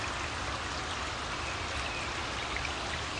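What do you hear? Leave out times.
Shallow woodland stream trickling steadily over stones, a soft even wash of flowing water.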